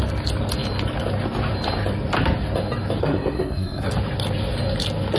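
Animals eating raw vegetables: a few short crunchy bites and chewing, with a quick run of crunches about halfway through, over a steady low hum.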